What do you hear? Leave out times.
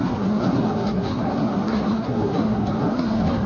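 Steady drone inside a coach's cabin at highway speed: engine and road noise from the moving bus, with a steady low hum running throughout.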